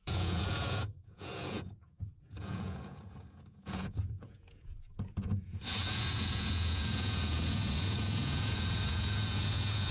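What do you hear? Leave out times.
Cordless drill running in repeated bursts at a steady pitch as the new RV water pump is fastened to a wooden mounting board. Several short bursts come first.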